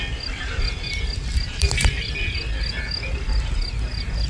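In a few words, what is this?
insects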